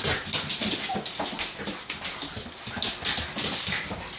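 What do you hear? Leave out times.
Two puppies play-wrestling on a wooden floor: dog whines and small vocal noises over scuffling and many short knocks.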